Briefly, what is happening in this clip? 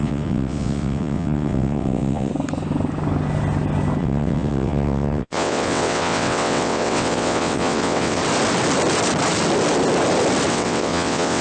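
CH-53E Super Stallion heavy-lift helicopter hovering low overhead: dense rotor noise with its downwash blasting across the microphone.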